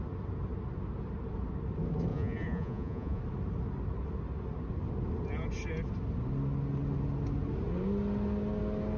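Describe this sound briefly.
Cabin sound of a Toyota GR86's flat-four boxer engine and tyre rumble while driving.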